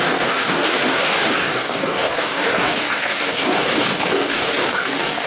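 Elephants splashing and sloshing in a muddy waterhole: irregular wet slaps and trickling water, with faint high bird chirps over it.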